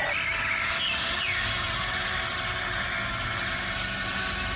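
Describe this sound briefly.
Outdoor nature ambience of birds chirping over a steady background.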